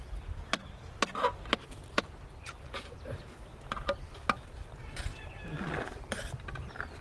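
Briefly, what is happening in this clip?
Steel serving spoons scraping and clinking against large metal pots while rice and fish curry are ladled into styrofoam takeaway boxes, with the light knocks of the boxes being handled and closed. The scattered clicks and scrapes come at irregular intervals.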